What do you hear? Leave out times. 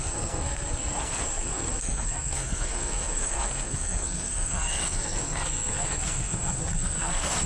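A steady high-pitched insect drone, like crickets, runs under footsteps brushing through tall grass.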